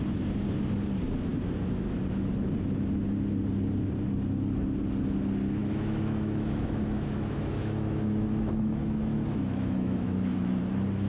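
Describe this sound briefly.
Jet ski engine running steadily under way, heard from on board over the rush of water and wind.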